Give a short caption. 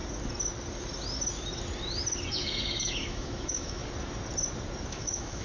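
Outdoor soundscape of insects chirping in a steady, evenly spaced run.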